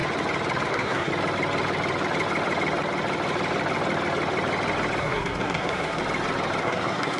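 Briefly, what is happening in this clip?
An engine running steadily at idle, even and unbroken throughout.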